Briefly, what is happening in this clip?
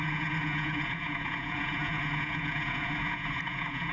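Winged dirt late model race car's V8 engine running steadily at low, even revs, heard from the in-car camera in the cockpit.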